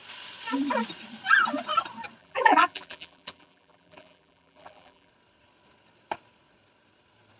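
A metal ladle stirs and scrapes a vegetable curry in a kadhai over the gas flame, with the food sizzling. About two and a half seconds in, a few quick clinks are heard as the ladle is set down. After that only a faint sizzle remains, with one sharp knock a few seconds later.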